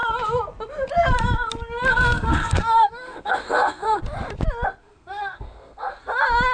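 A high-pitched voice wailing and whimpering without words, its pitch wavering and sliding, with a few low bumps.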